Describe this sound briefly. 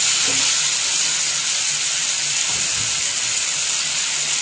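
Yogurt-marinated chicken pieces sizzling steadily in hot oil in a non-stick frying pan.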